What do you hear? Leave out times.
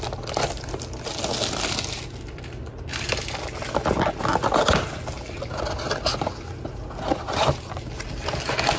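Cardboard trading-card blaster box being handled and torn open: irregular crinkling, rustling and tearing of cardboard, with a few sharp snaps as flaps pull loose.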